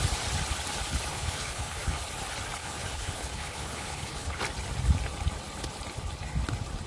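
Raw beef pieces sizzling in hot oil in a large aluminium karahi: a steady frying hiss, loudest at first and slowly fading, with a few sharp spatters along the way.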